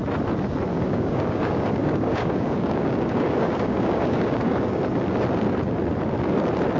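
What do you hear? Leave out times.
Steady wind rushing over the microphone of a moving motorcycle, with road and engine noise underneath.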